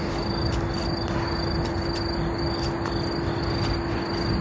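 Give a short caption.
Crickets chirping in a steady, evenly repeated pulse, with scattered sharp taps of hands and shoes on brick paving.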